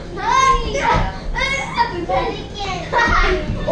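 Children shouting and squealing in high voices while they play, with a few soft thuds of pillows hitting.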